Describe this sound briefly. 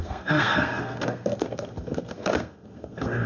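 A cardboard shipping box being cut with a knife and pulled open by hand: irregular sharp knocks and scrapes, with two longer tearing, rustling stretches.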